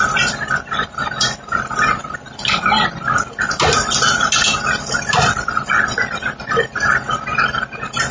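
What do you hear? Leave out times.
Sliced vegetables dropped into a large pot of simmering pakbet.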